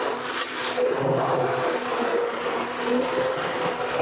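Stick blender motor running steadily in thick soap batter, with a faint held tone under the whir, then cutting off suddenly near the end. It is blending a citric acid solution into olive oil and tallow soap batter that has passed medium trace.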